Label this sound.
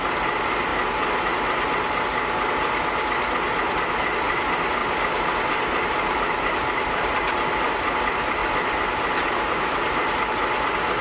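diesel locomotive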